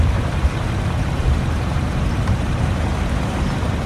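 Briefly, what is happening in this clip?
Wind buffeting the microphone.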